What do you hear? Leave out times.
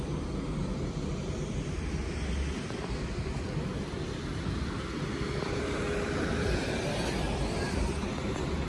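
City transit bus idling at the curb with a steady low engine rumble.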